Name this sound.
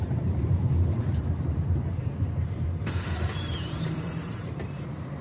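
minibus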